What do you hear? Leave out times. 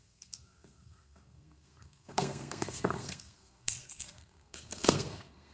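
Mostly near silence with a few faint clicks.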